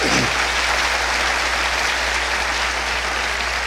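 Congregation applauding: an even, fairly soft patter of many hands, holding steady throughout.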